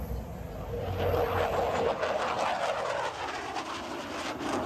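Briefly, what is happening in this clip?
Display jet aircraft flying past.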